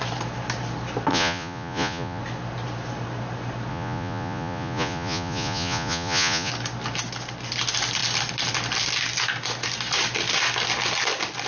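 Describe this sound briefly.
Trading-card pack wrappers crinkling and cards being handled, in irregular bursts of rustling.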